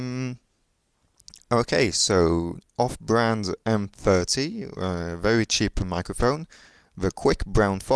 Speech > Solo speech
Subject : Testing a cheap "m30" mic someone gave to me, handheld plug-in power thing. Date YMD : 2025 06 05 - 16h Location : Albi France Hardware : Tascam FR-AV2, M30. Weather : Sunny day, mostly blue ideal pockets of clouds. 23°c 10km/h wind. Processing : Trimmed and Normalized in Audacity. Probably some fade in/out.